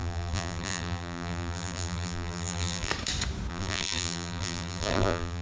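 Bamboo slats of a handbag clacking and knocking together as it is handled: a handful of short, sharp clicks in small groups, the loudest about two and a half and three and a half seconds in.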